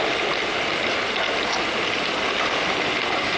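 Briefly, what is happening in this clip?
Model railway goods train, a steam-type locomotive hauling a long rake of wagons, rolling steadily along the layout's track with scattered sharp clicks from the wheels and couplings.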